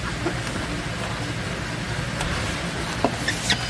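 Crinkling and crackling of a foil-faced Dynamat sound-deadening sheet being handled and pressed onto the floor pan, with a few sharp crackles about three seconds in, over a steady low hum.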